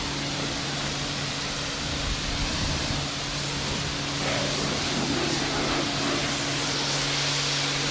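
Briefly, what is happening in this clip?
Kärcher K4 pressure washer running steadily: a low motor hum under the hiss of its lance's water jet spraying the car's bodywork and windows.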